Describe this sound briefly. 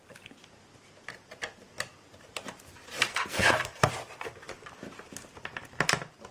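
A hard plastic external hard-drive case being handled and pried at with a knife: scattered clicks and short scrapes.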